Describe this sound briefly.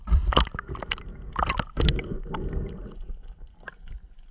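Seawater sloshing and gurgling around a camera held at the surface as it dips in and out.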